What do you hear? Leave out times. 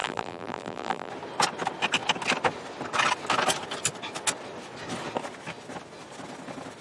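Scattered plastic clicks, taps and rattles from hands fitting the blower switch and HVAC control panel back into a GMT-800 Tahoe's dashboard, over a steady faint hiss.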